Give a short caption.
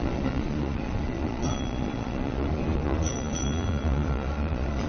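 Keisei 3050-series electric train heard from the driver's cab, rolling into a station.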